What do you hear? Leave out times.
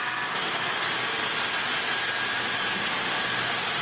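Model trains running on the layout: a steady whir of wheels on rail and small motors, slowly fading.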